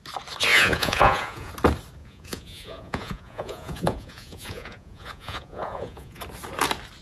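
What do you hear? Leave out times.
Paper pages of a spiral-bound sketchbook being turned by hand: rustling and sliding paper.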